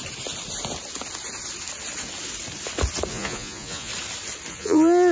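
Puppies and a person shuffling through dry grass and leaves, with one thump about three seconds in. Near the end comes one short voiced call, rising then falling in pitch, the loudest sound.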